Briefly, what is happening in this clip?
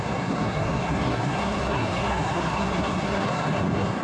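Diesel engine of a Belarus 1000 4x4 tractor running steadily as the tractor tows a trailer slowly across a soft field.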